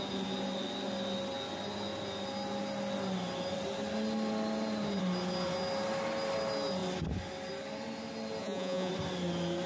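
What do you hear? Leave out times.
Prolux X8 Elite backpack vacuum running with its EBK360 power nozzle on carpet.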